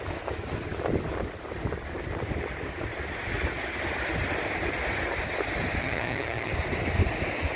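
Strong wind blowing against the microphone, with an uneven low rumble of gusts, over the steady wash of ocean surf.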